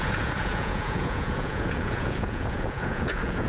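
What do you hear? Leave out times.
Steady rush of wind over a bike-mounted camera's microphone, mixed with tyre and road noise, from a road bike racing in a pack at about 25 mph.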